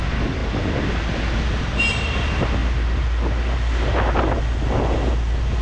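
Wind rumbling on the microphone over city street traffic, with a brief high-pitched squeal about two seconds in.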